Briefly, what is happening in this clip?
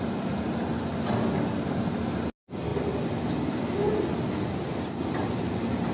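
Heavy diesel construction machinery running steadily with a low engine hum.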